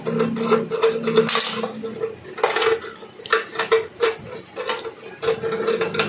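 Metal contact points of a rice cooker's thermostat switch being scraped clean, in short irregular strokes with light metallic clicks and clinks, to cure a loose contact.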